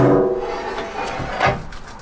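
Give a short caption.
Heavy steel parts knocking and scraping together as a steel cross member is worked into place against an engine cradle.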